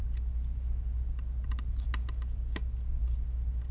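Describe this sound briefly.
Light, irregular clicks and taps of a precision screwdriver and a small metal bracket against the open iPhone's frame as the bracket is worked into place, over a steady low hum.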